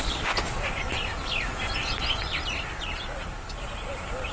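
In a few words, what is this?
birds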